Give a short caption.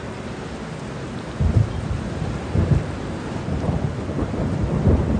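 Steady rain with rolling thunder.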